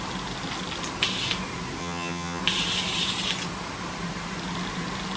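USB rechargeable electric arc candle lighter firing at a tealight wick: two short, faint, high buzzes, the second longer, about a second and a half apart, over a low steady hum.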